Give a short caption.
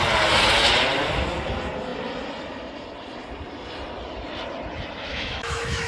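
Model turbine engine of a Tomahawk Aviation Futura radio-controlled jet flying past.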